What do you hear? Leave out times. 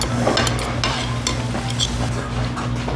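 Metal spoon and chopsticks clinking and scraping against a plate of noodles in sauce while eating.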